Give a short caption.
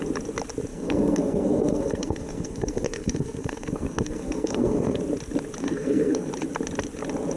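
Underwater noise picked up by a submerged camera.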